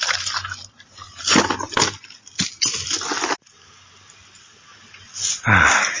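Footsteps crunching and rustling through dry leaf litter and undergrowth, irregular steps for about four seconds. Then it turns quieter, leaving a faint steady high insect buzz, and a brief louder noise comes near the end.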